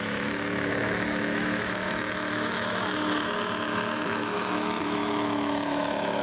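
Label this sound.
pickup truck engine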